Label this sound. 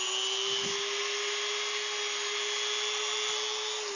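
power drill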